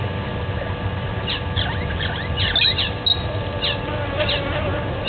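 A flock of small birds chirping: a string of short, high, downward-sliding chirps from several birds at once, busiest around the middle, over a faint low background noise.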